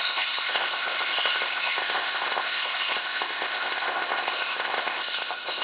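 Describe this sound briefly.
Bench grinder running with a wire wheel and a cloth buffing wheel, its steady motor whine over a rasping noise as a steel screwdriver shaft and wooden handle are held against the spinning wheels. The rasping eases off briefly a few times as the piece is lifted away.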